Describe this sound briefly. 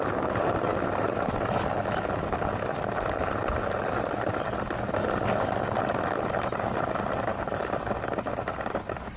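A small wheeled cart rolling and rattling along a rough asphalt road, growing fainter as it moves away.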